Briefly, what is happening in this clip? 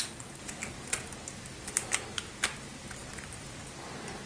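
Small 3D-printed plastic parts clicking and tapping as they are picked up off a wooden tabletop and handled.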